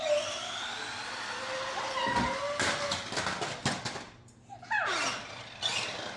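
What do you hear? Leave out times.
A toddler squealing and babbling excitedly, with high rising squeals, broken by a few sharp knocks.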